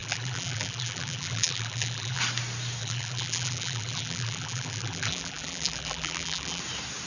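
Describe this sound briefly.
A few sharp metal clicks as a 17 mm open-end wrench is fitted to a motorcycle engine's oil drain plug and the plug is worked loose, over a steady low hum.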